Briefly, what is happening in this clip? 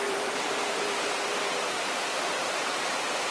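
Trevi Fountain's water cascading over its rock ledges into the basin: a steady, even rush of falling water.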